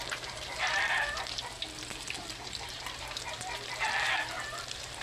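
Oil sizzling and crackling steadily as fish patties deep-fry in a wok. Two short animal calls, about three seconds apart, rise above the frying and are the loudest sounds.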